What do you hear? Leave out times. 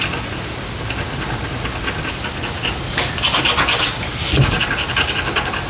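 A small hand scraper tool scratching at watercolour paper in quick, rapid strokes, picking dried masking fluid off the painting.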